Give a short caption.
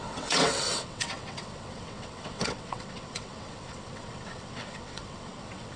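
Small clicks and taps of plastic model tank track links and tweezers being handled.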